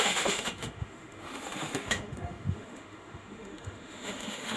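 Steel plate and bowl handled while momos are picked up: a loud rustling scrape at the start, scattered light clicks of metal, and another rustle near the end.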